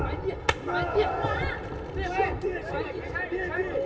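Voices talking and calling out over the fight, with one sharp smack about half a second in, the sound of a strike landing in a kickboxing bout.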